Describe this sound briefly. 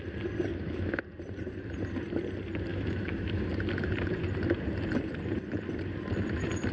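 Mountain bike rolling along a dirt road: continuous tyre crunch on loose dirt and gravel, with steady rattling of the bike over the bumps.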